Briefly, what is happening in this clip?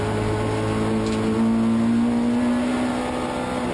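Ford Escort RS race car's 2.5-litre Millington Diamond Series four-cylinder engine, heard from inside the cabin, revving up and down through the low gears.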